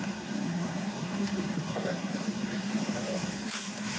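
Monkeys tussling in muddy water: one sharp, loud splash near the end, with faint short squeaks about halfway through and a steady low hum underneath.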